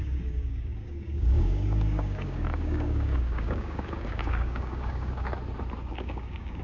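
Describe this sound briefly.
Scattered light clicks and knocks.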